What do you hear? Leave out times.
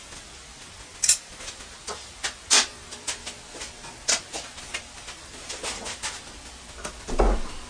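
Workshop handling noises while a welder's ground clamp and leads are set up on a bench vise.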